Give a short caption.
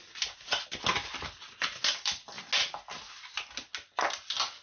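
Crinkling and sharp clicking of a vacuum-sealed plastic food tray and its cardboard sleeve being handled and pulled at while someone tries to open the package, in irregular clusters with short pauses.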